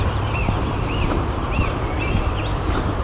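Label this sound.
footsteps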